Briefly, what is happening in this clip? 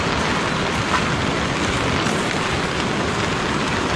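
Steady hiss of rain falling, with a few faint scattered drip ticks.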